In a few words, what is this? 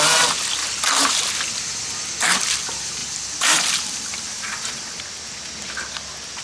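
water splash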